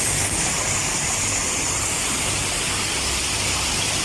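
Steady rush of water flowing along a small artificial stream and into a stone-edged garden pond.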